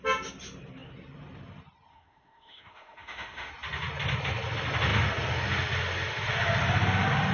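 A vehicle horn gives one short toot, then a motor vehicle's engine and road noise grow loud as it passes close, and the sound cuts off suddenly.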